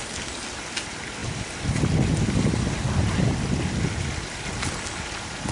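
Wind buffeting the microphone outdoors: a low rumble that swells about two seconds in and holds for about three seconds.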